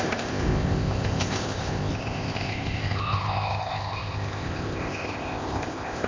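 Road traffic: a heavy vehicle's engine running with a low, steady rumble as it passes close.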